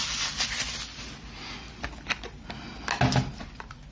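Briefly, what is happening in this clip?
Plastic wrapping on a cardboard model-train box crinkling and tearing as it is slit and peeled off, with scattered taps and clicks from handling the box.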